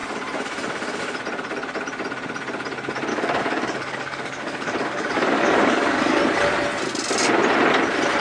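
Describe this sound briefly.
Canal passenger boat's unmuffled inboard engine running with a fast, rattling drone.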